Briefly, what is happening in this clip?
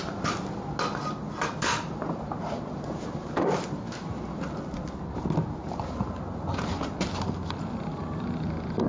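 Oga-binchotan charcoal popping and cracking as it catches in foil-wrapped metal chimney starters.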